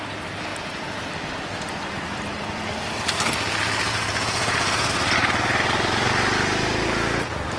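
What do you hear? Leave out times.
Outdoor background dominated by road traffic.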